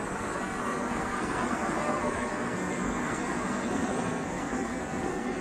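Kolkata Metro train running, a steady rumbling noise with a faint hum and no breaks.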